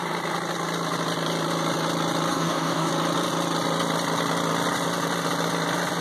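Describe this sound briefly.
Caterpillar RD4 bulldozer's four-cylinder diesel engine idling steadily, freshly started after 20 years standing.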